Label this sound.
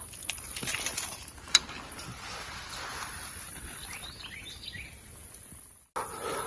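forest ambience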